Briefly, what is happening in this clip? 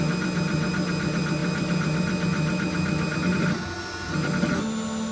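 Mankati XT Plus 3D printer printing, its stepper motors humming as the print head moves, the pitch shifting with each move.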